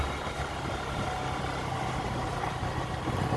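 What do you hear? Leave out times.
Motorbike engine running steadily while riding, with road and wind noise.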